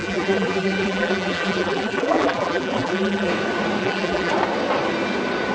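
Automated woodworking production line for log-cabin planks running: a steady machinery hum with a constant high whine, broken by a few short knocks and clatters.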